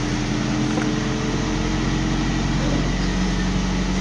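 Steady motor hum made of several steady tones, like an engine idling; one of the higher tones drops away about three seconds in.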